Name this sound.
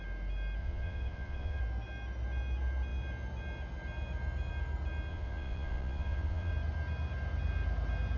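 diesel locomotive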